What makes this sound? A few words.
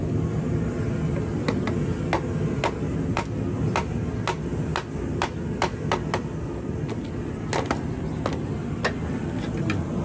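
bamboo knocking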